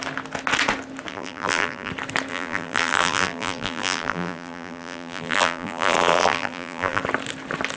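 Brown paper mailer being cut open with a small folding knife and pulled apart: scattered crinkles and crackles of paper, with a louder tearing rip about five and a half seconds in.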